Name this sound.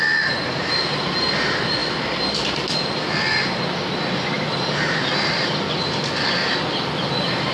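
crow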